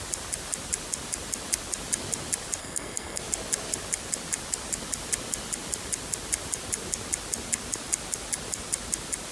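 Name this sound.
pocket watch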